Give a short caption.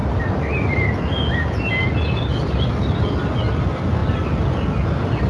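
Outdoor ambience: many short bird chirps scattered over a steady low rumble.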